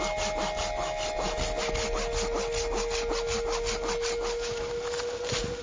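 Folding hand saw cutting through a thin wooden pole in quick, even rasping strokes, about four a second, that stop near the end.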